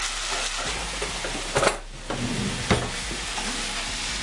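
Stir-fry noodles and vegetables sizzling in a hot wok on a gas hob while they are stirred with a utensil. A few sharp knocks come near two seconds in and again about three seconds in, and the sizzle dips briefly just after two seconds.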